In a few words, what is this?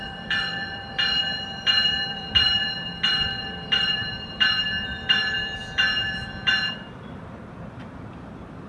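train bell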